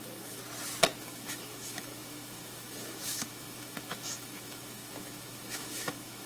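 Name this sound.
trading cards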